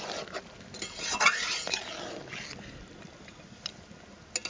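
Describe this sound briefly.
Chicken curry being stirred in a metal pan: scraping strokes of the spoon against the pan over a steady simmering sizzle.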